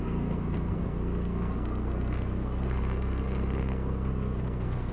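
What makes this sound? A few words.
motorcycle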